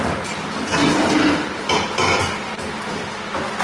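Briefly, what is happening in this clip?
Scattered knocks and clatter of pots and lids being moved about while someone rummages for a lid to fit a saucepan.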